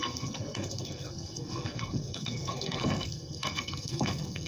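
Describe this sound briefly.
A metal spoon tapping and scraping against a metal ring mould as cooked rice is spooned in and pressed down, giving light, irregular clicks and ticks.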